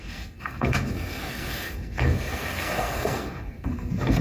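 Handling noise: faint rubbing with a few light knocks, about one, two and four seconds in.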